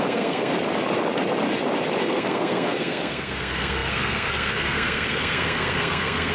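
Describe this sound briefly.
Semi-trailer truck driving across a soft field with wind rushing on the microphone.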